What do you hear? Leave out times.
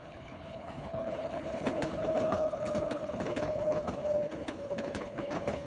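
Electric multiple unit trains passing close by, wheels clacking rapidly over the rail joints.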